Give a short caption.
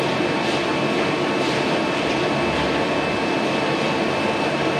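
Loud, steady mechanical rumble of a heavy vehicle or machine running close by.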